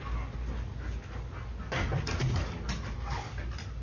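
Dog panting and huffing, with a few louder, sharp breaths about two seconds in.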